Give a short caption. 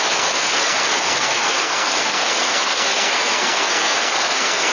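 Steady rain falling, an even unbroken hiss.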